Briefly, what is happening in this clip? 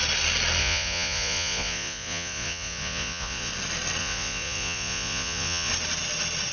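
CO2 MIG welding arc: a steady crackling hiss dotted with sharp spatter pops.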